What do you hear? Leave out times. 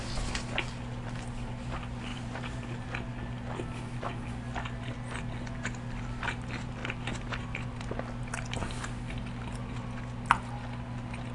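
A person chewing a mouthful of a Taco Bell chicken Quesalupa (cheese-filled fried chalupa shell) close to the microphone.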